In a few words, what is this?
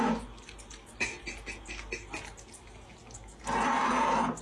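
cat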